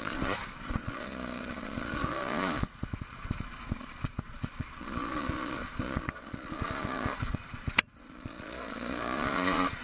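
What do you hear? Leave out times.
GasGas EC 300 two-stroke enduro motorcycle engine revving up and easing off over and over as it is ridden over rough ground. The pitch climbs with each burst of throttle and falls back, with a couple of sharp knocks from the bike over bumps.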